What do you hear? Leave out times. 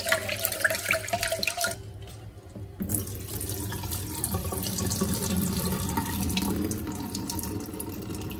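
Kitchen tap water running into a stainless steel pot while brown rice is swished and rinsed by hand, the grains clicking against the metal. The rinse water is poured off into the sink, in several takes with short breaks between them.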